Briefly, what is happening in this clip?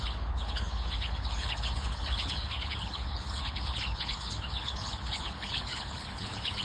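Many small birds chirping and twittering in a continuous background chorus.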